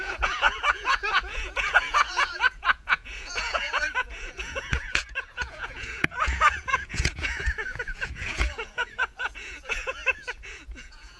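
Men laughing hard, with repeated bursts of laughter that carry on without a break.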